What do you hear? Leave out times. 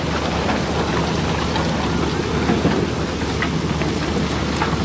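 River rock and cobbles pouring down through an opening in the barge's hold: a dense, steady clatter of stones rattling against each other over a rumble, with a steady hum underneath.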